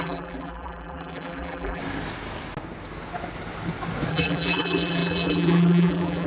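A passing motor vehicle, its sound swelling from about three and a half seconds in and easing near the end. A sharp click comes just after the start.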